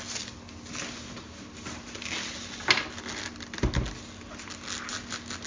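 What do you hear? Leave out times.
Packaging being handled: a plastic bag crinkling and cardboard box inserts and flaps being pulled and set down, with scattered knocks and one heavier thump.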